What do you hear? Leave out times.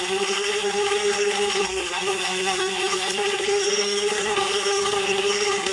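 Small drone's electric motors and propellers whining steadily, heard close up from a camera carried on the drone.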